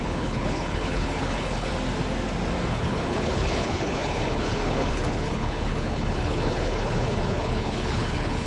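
Heavy diesel engine and hydraulics of a Cat 349F excavator running steadily under load through a swing-and-dump cycle, emptying a bucket of dirt into a bottom-dump trailer.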